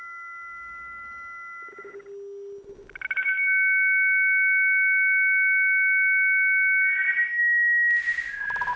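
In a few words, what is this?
dial-up modem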